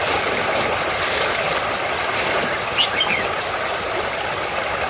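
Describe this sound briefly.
Steady rush of a muddy, fast-flowing river, with a few faint short high chirps and a thin steady high tone above it.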